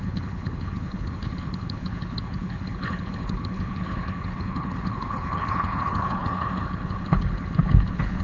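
Motorcycle engine idling steadily at a standstill, with two dull thumps near the end.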